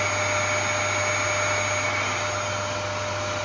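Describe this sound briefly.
Dyson canister vacuum cleaner running steadily.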